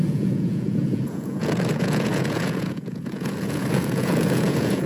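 Tornado winds rushing and buffeting the storm-chase vehicle and its microphone, a loud noise that swells and eases, dipping briefly about one and a half seconds in and again around three seconds in.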